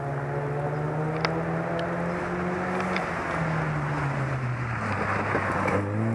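A Mk2 Volkswagen Golf rally car at speed on a gravel stage. Its engine holds steady revs, then drops in pitch twice as the car slows for the corner. A rush of tyre and gravel noise comes as it passes close, and near the end the revs climb again as it accelerates away.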